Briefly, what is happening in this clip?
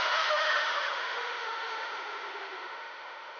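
HPR C5009 electric RC catamaran running fast on the water: the whine of its electric motor swings up and down in pitch with the throttle over the hiss of hull and spray.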